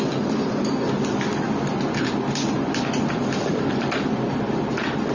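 Scattered light clicks and taps of things being handled, over faint steady room noise; no power tool is running.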